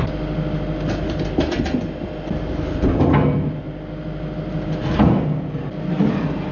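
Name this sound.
engine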